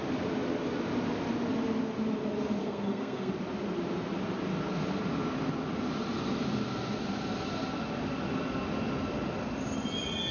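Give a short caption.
CAF NS-07 rubber-tyred metro train pulling into the station and braking to a stop: a loud rumble with a whine that falls in pitch as the train slows.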